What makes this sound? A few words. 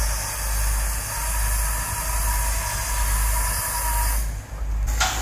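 fire hose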